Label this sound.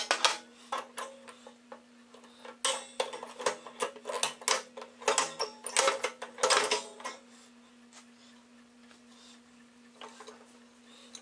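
metal parts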